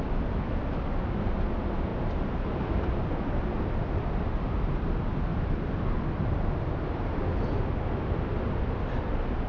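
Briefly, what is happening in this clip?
Steady, even rushing noise, heaviest in the low end, with no breaks or changes.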